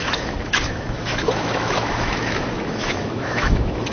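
Shoreline ambience: calm sea water lapping on a pebble-and-sand beach, with light wind on the microphone that swells into a low rumble near the end, and a few faint clicks.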